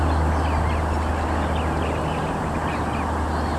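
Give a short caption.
Wetland birds calling: many short high chirps and twittering notes.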